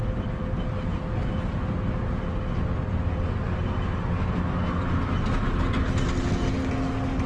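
Intercity bus at highway speed heard from inside the cab: a steady low rumble of engine and road noise.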